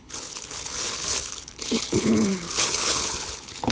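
Clear plastic wrapping crinkling and crackling as a packaged hygiene kit is handled and unwrapped.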